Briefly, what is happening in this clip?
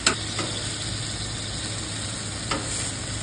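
Food sizzling steadily on a hot flat-top griddle.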